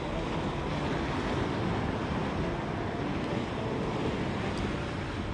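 Surf breaking and washing against rocks and a concrete sea wall, with wind buffeting the microphone.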